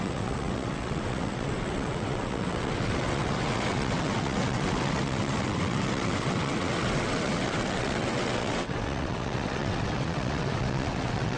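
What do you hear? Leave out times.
Ocean surf: waves breaking and washing in a steady rush of noise that slowly swells and eases.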